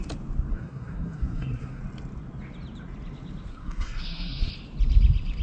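Wild birds calling and chirping, with a harsh, scratchy call about three and a half seconds in. Low thumps near the end as a blue jay moves about on a platform seed feeder close to the microphone.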